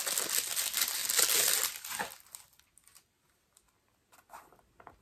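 Packaging crinkling and rustling as a water-activated cake liner is unwrapped by hand, for about two and a half seconds, then a few faint clicks and taps.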